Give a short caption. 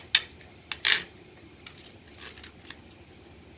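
Small metal bolt clicking and scraping against a hard plastic dishwasher latch part as it is worked through a freshly drilled hole.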